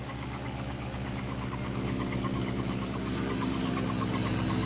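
Two Hero motorcycles, a Splendor and a Passion, with single-cylinder engines running hard under load in a rope tug-of-war, their rear tyres spinning in the dirt. A steady engine drone that slowly grows louder.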